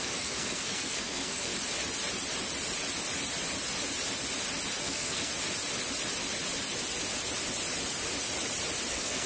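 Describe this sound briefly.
Can-body trimming machine on a can-making line running with steady, loud mechanical noise: a high hiss over a lower hum, unchanging throughout.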